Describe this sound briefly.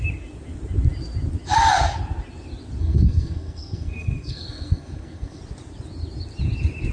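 Songbirds singing in spring woods.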